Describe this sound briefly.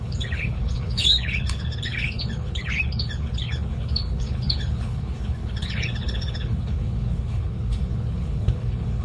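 Budgerigar chirping and chattering in many short, quick chirps.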